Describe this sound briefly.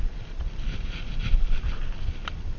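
Mountain bike rolling over rocky dirt singletrack, heard through a handlebar-mounted camera: a steady low rumble of tyres and frame vibration with scattered rattles and clicks.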